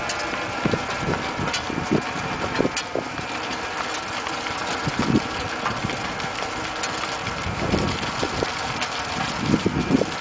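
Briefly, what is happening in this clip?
Sun Horse all-electric tractor driving a rear-mounted rotary tiller through soil: a steady whine of several held pitches from the electric drive and tiller gearing.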